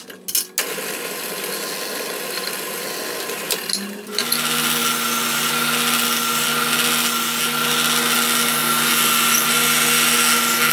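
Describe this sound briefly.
Benchtop drill press running in short spells while drilling holes in a pine board, with sharp clicks and knocks in the pauses as the board is moved between holes.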